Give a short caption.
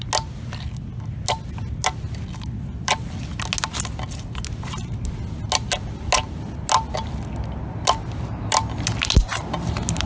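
Glossy clear-and-white glue hybrid slime clicking as fingers press into it.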